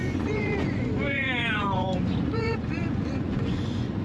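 Volkswagen Kombi's air-cooled 1600 boxer engine running steadily as the van drives, heard from inside the cabin, with laughter and a cheer from the people inside over it.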